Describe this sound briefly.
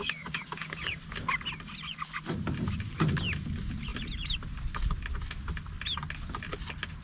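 Flock of 44-day-old Cornish Cross broiler chickens peeping and chirping in many short high calls, over a steady low hum.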